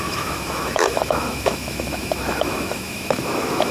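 Steady high-pitched trill of night insects, with a few scattered clicks and knocks from handling, the loudest about a second in.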